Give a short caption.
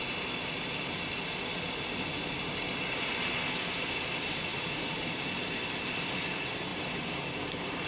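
Car driving along a road, heard from inside.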